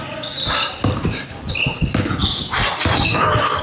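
Several basketballs bouncing irregularly on a hardwood court floor, mixed with short high squeaks of sneakers, echoing in a large sports hall.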